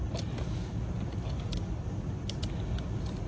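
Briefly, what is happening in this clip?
Scattered light clicks and taps as a plastic spudger pries at the ribbon-cable connectors inside a Lenovo ThinkPad X1 Carbon Gen 9, over a steady low hum.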